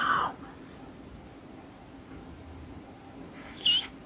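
A whispered word at the start, then near silence with faint room tone; a brief high rustle with a short squeak comes shortly before the end.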